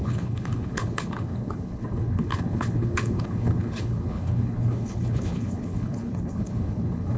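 A handful of small, sharp clicks and taps from hard cured resin pieces and a silicone mold being handled, then light rubbing as a cured resin butterfly is pressed out of the soft silicone mold.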